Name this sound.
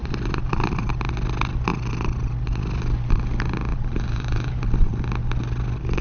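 cat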